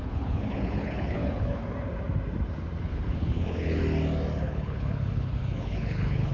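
Road traffic going past: motor vehicles pass about three and a half seconds in and again near the end, their engine and tyre noise swelling and fading over a steady low rumble.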